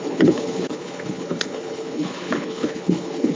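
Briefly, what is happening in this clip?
A steady low hum with scattered dull knocks and thumps over it.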